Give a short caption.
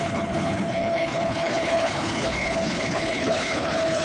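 Airbus A321neo with CFM LEAP-1A turbofans on landing approach.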